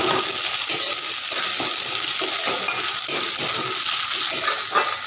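Chopped onions and garlic paste sizzling in oil in a metal kadai, stirred with a metal spatula that scrapes the pan about twice a second.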